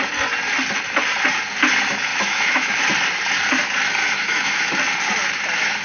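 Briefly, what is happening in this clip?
Steel chain of a hand chain hoist clinking and rattling without a break while it is worked to lift a stack of speaker cabinets.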